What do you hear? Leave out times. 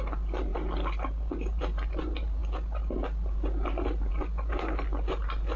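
A person chewing food close to the microphone: many small, irregular mouth clicks and soft crunches.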